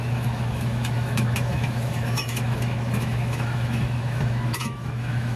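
A steady low machine hum, with scattered sharp metallic clicks and taps from a hand tool and the sheet-metal bracket of a refrigeration evaporator coil being handled.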